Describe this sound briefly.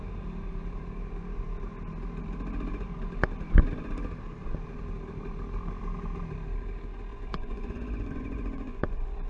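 Dirt bike engine running, its pitch rising and falling with the throttle.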